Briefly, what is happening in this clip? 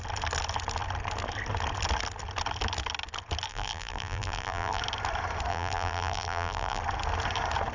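29er mountain bike riding over a rough dirt trail: a constant dense clatter of small rattles and clicks from the tyres and bike, over a steady low rumble.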